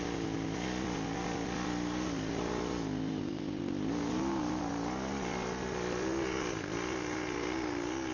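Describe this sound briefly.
Off-road sidecar motorcycle engine running steadily, its pitch wavering up and down with the throttle.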